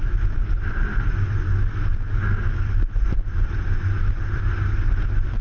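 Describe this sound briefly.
Mountain bike riding fast down a dirt singletrack: a steady wind rumble on the camera's microphone with tyre and frame rattle, and sharp knocks over bumps.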